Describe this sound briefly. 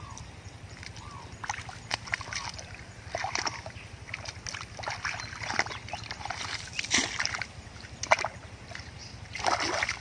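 Hands splashing and sloshing in shallow muddy water while groping through the mud, in short irregular bursts.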